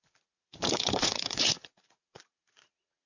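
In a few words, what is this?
dropped tablet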